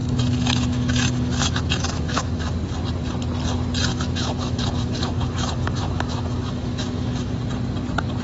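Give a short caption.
An opossum crunching and chewing food.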